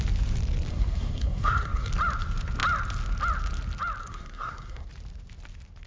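A crow cawing six times in an even series about half a second apart, over a low rumble with scattered crackles. The sound fades down toward the end.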